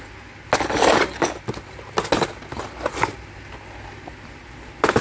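Cardboard toy box being handled and turned in the hand: scattered crinkles and sharp clicks, with a longer burst about a second in and a pair of clicks near the end.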